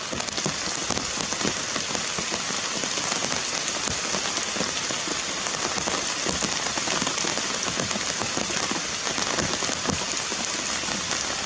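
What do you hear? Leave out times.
Steady rain falling on forest foliage, a dense, even patter of drops.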